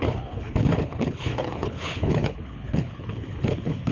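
Aerial fireworks exploding in a barrage: loud bangs, about two or three a second and irregularly spaced, over a continuous rumble of further bursts.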